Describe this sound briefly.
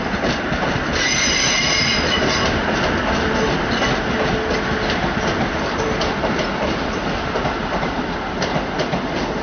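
A train moving slowly through station track, its wheels squealing in a high ringing chord on the curves over a rumble of running gear and clicks over rail joints.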